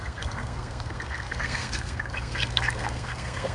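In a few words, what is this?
duck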